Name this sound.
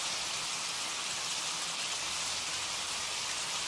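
rain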